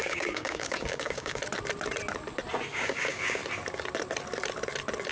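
Wire balloon whisk beating eggs, sugar and oil in a plastic bowl: rapid, irregular clicking and tapping of the wires against the bowl as the cake batter is whipped.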